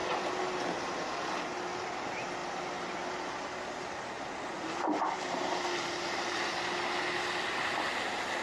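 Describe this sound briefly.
Wacker Neuson EW100 wheeled excavator running steadily under load as it works mud with its tiltrotator bucket.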